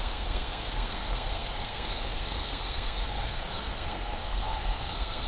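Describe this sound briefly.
Distant radio-controlled model airplane's motor, a thin high whine whose pitch slides up and down as it flies, over low wind rumble on the microphone.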